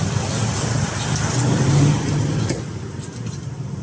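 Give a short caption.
Busy market background: a motor vehicle engine running steadily, with voices.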